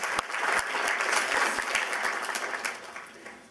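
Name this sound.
applause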